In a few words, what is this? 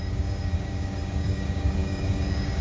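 drone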